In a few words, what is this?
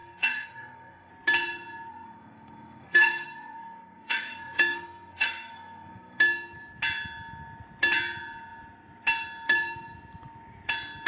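level crossing bell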